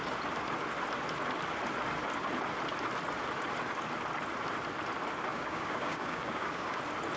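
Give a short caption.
Steady rain falling: an even hiss with a fine patter of individual drops.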